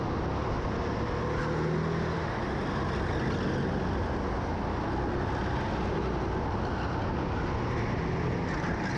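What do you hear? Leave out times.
Racing go-kart engine running at speed, its pitch and level rising and falling with throttle, with brief tyre squeals several times through corners.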